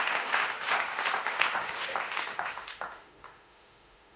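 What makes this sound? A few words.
applause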